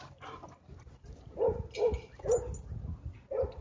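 A dog barking in short, sharp barks, about five of them, starting a little before one and a half seconds in.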